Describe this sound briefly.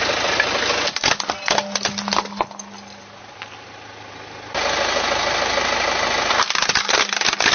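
Plastic toys cracking and snapping under a slowly rolling car tyre, in about six separate crushes. Each is a quick cluster of sharp cracks over the car's steady engine noise.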